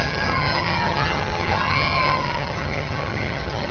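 A long, high-pitched shout from a spectator, held for about two and a half seconds with its pitch dipping and rising, over the murmur of a small football crowd. Another call starts right at the end.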